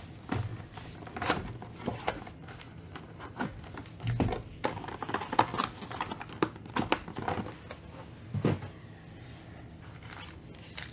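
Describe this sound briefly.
Hands handling a cardboard trading-card box and tearing open its foil card pack, the wrapper crinkling.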